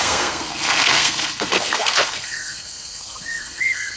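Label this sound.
water splash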